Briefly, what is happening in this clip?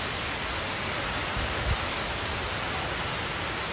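Heavy rain pouring down steadily on a lawn and a wet road: a dense, even hiss.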